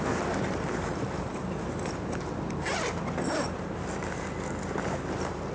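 Zipper of a Fjällräven Kånken backpack pulled open in two quick strokes about two and a half seconds in.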